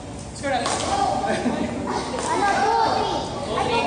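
Children's voices and chatter carrying through a large, echoing sports hall. There are a few faint sharp knocks, such as shuttlecock hits.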